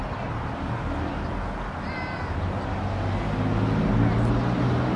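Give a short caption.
Steady outdoor background rumble that grows louder.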